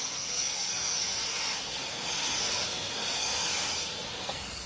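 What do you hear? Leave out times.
LS1018L 260 mm sliding compound miter saw running and cutting through PVC pipe, the motor giving a high whine over the rasp of the blade.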